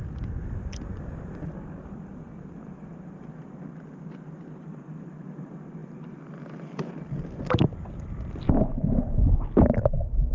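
Water lapping and hissing around a camera held at the surface, turning about seven seconds in to loud, muffled, irregular sloshing and gurgling as the camera goes underwater.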